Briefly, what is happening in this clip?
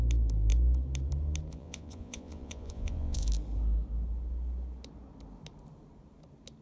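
Bosch cold start valve solenoid clicking open and shut in quick, irregular clicks as a power lead is touched to its terminal; the unclogged valve is now operating.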